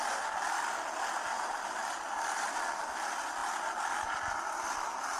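Motorcycle engines running, played back through a Sony Xperia XZ2 smartphone's small loudspeaker, so the sound is thin with no bass. The level holds steady.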